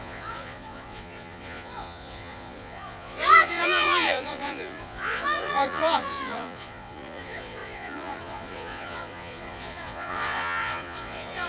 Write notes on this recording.
Ridgewood students return home and walk through snow and little puddles of water at Rosemary Park.